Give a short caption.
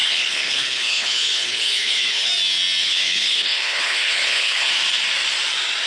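Angle grinder cutting through the rubber of a small tyre, its pitch shifting as the disc bites and eases.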